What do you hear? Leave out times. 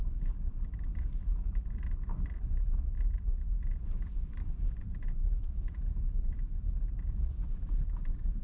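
Steady low rumble of a vehicle driving slowly, heard from inside the cab, with scattered clicks and pops of gravel under the tyres.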